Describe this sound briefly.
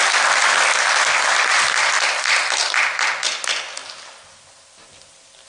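Audience applauding.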